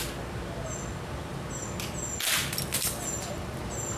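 A single sharp BB gun shot a little past halfway through, followed by a few quick lighter clicks, as the rope-hung target is knocked down. High, short bird chirps repeat in the background.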